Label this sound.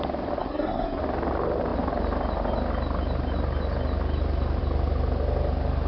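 aircraft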